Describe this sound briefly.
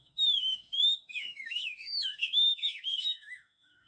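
Oriental magpie-robin singing.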